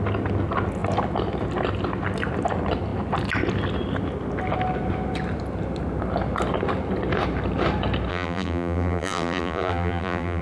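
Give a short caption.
Close-miked eating sounds: chewing, wet mouth clicks and smacks as boiled egg and curried rice are eaten by hand, with fingers squishing and mixing rice on a steel plate. Short clicks come throughout.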